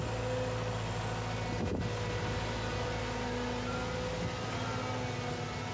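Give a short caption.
Caterpillar M315D wheeled excavator's diesel engine running steadily as the machine drives off, with a steady whine over the low hum.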